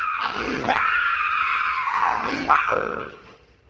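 A man screaming in a high-pitched falsetto: three long, drawn-out screams, each arching up and falling away in pitch, the last one dying out near the end.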